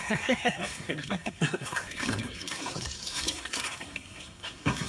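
Water dripping and trickling off a wet cast net held up ready to throw, under indistinct voices.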